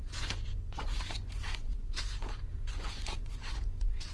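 Pages of a glossy photo book being turned and handled, paper rustling and swishing in a string of short bursts, with a low steady hum underneath.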